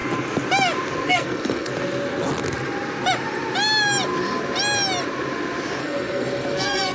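Rubber squeeze toy squeaking about six times, short honking squeaks at irregular intervals, each rising and falling in pitch.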